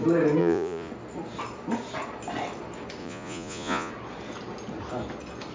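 Two boxer dogs, a puppy and an adult, play-wrestling, with short dog vocal sounds and scattered sharp clicks and scuffles from their play.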